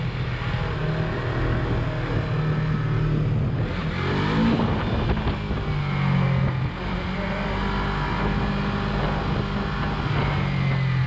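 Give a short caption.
Yamaha YZF-R3's parallel-twin engine running on the move, its note stepping up and down with the throttle.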